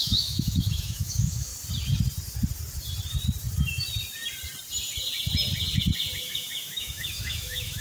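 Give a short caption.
Wild birds singing and chirping from the trees.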